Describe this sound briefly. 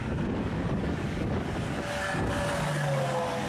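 Highway traffic passing close by: semi trucks and cars, a continuous tyre and engine noise that swells and eases as vehicles go by, with a few tones dropping in pitch as trucks pass. Some wind on the microphone.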